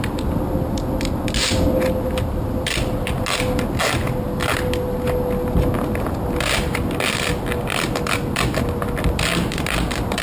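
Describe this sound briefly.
A squeegee scraping over a vinyl decal as it is pressed onto the trailer's flat side: a series of short scraping strokes, about a dozen, spaced irregularly, some much louder than others.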